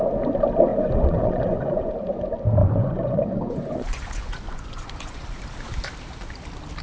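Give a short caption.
Underwater ambience.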